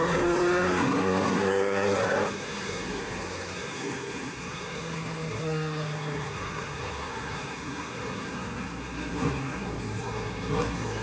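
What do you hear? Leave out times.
1998 Suzuki FX125's DOHC single-cylinder engine making a full-throttle run on a chassis dyno with a larger main jet fitted. It idles.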